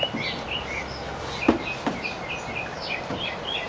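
Small birds chirping over and over, with a few sharp knocks from a toddler's shoes and hands against a plastic climbing wall; the loudest knock comes about one and a half seconds in.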